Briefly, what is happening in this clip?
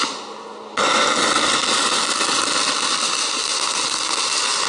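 Electric arc welding on thick mild-steel plate: a loud, steady crackle and sizzle of the arc.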